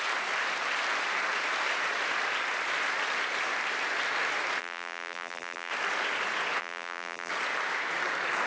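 Audience applauding, a steady sustained clapping.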